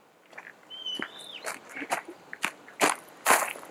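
Footsteps crunching on a gravel path at a walking pace, faint at first and growing louder from about halfway through. A short whistled bird call comes about a second in.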